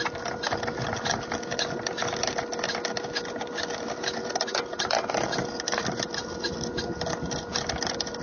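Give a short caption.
Screwdrivers working the screws around the steel rim of a vintage Autolite electric horn's diaphragm housing: quick clicking, ticking and scraping of metal tools on metal, with small parts clinking.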